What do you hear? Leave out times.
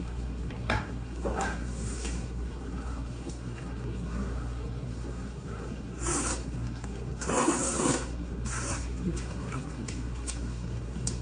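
Chopsticks handling glass noodles and beef in a steel pan and on a plate.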